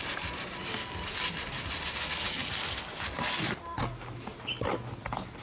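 Metal spoon stirring dry flour and seasoning in a metal bowl: scattered scrapes and light taps, with a few louder scraping bursts in the second half.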